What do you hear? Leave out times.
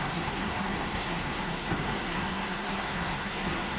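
Four-spindle CNC wood router after cutting has stopped.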